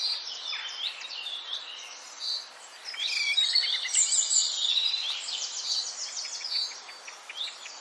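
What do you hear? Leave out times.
Several birds chirping and singing, many short calls and trills overlapping, over a faint steady outdoor background.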